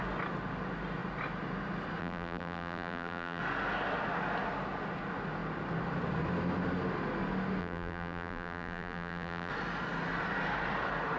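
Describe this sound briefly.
Car driving through city traffic: steady road, tyre and engine noise.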